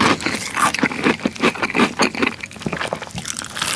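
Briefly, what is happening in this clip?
Close-miked crunching and chewing of a crispy fried chicken drumstick's batter: dense crackles from bites and chewing.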